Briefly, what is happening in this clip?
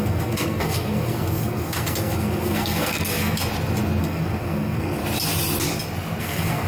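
Light clicks and knocks of a tile corner shelf being set into thinset and pressed and adjusted against the wall tile, scattered irregularly through, over a steady low hum.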